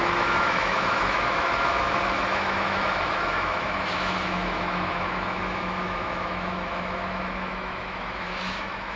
cologne, chlodwigplatz, grossbaustelle
soundmap cologne/ nrw
chlodwigplatz mittags, grossbaustelle der KVB U- Bahn tunnel
project: social ambiences/ listen to the people - in & outdoor nearfield recordings
26 May 2008, 18:57